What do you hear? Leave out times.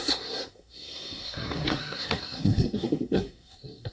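Eating from a bowl: a metal fork clicks against a ceramic bowl several times, with close chewing and breathing sounds between.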